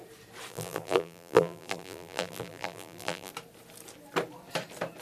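Irregular soft taps and knocks, two or three a second, of dough being mixed and worked in a bowl.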